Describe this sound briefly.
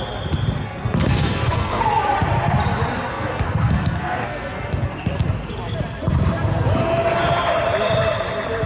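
Volleyballs being hit and bouncing on a hard sports-court floor.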